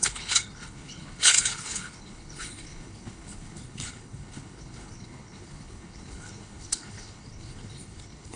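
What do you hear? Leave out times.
A few sharp metal clicks and knocks from a homemade steel-pipe tripod being handled and adjusted.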